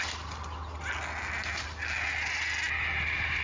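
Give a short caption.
A pig squealing in long, high-pitched screams.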